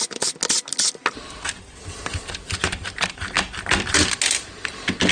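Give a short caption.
Irregular sharp clicks and light clatter of hard plastic being handled as the drill's clamshell housing halves are pried apart and lifted off.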